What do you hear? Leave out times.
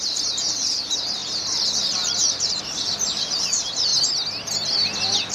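Several caged Swinhoe's white-eyes (Taiwanese white-eyes) singing at once: a continuous, high twittering made of rapid, overlapping, mostly falling notes.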